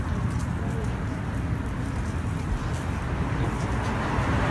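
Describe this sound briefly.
Street traffic noise.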